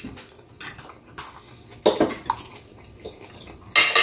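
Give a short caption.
Metal fork scraping and clinking against a ceramic plate while scooping up food, in short irregular strokes.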